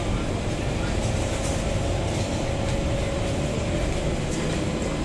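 Steady hum of an SMRT C151 metro train standing at a platform with its doors open: its onboard equipment runs evenly, with a faint steady whine over it.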